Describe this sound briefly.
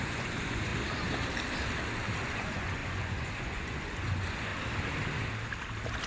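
Small sea waves washing in and out over rocks in shallow water.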